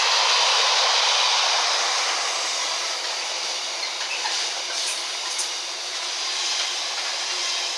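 Container wagons of a freight train running past: a steady rush of wheels on rail with a few sharp clicks. It cuts off suddenly near the end, giving way to a much quieter background.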